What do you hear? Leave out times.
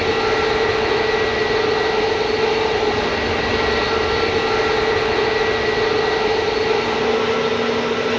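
Airliner engines running with a steady whine over a hum.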